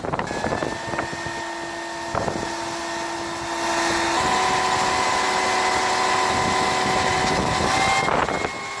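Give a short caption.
Dump-trailer truck's engine running at raised revs to work the hydraulic hoist as the bed tips.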